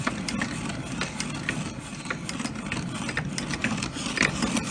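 Hand-cranked blacksmith's post drill turning a spade bit through rough-sawn wood, a steady rattling grind with many small clicks from the turning mechanism as the bit cuts a 2.5-inch door hole.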